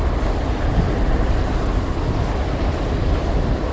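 Wind rumbling on the microphone over the steady wash of choppy sea waves.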